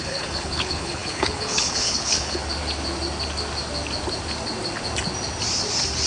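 Forest ambience: an insect chirping in a steady fast pulse of about five high beats a second, with two short bursts of higher chirps. A sharp click comes about one and a half seconds in, and a low rumble comes and goes.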